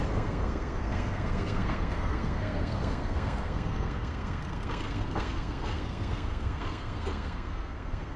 Marktplatz, Halle (Saale), Deutschland - walking
walking around on Marktplatz, Halle, Sunday evening in October. Trams and people.
(Sony PCM D50, Primo EM172)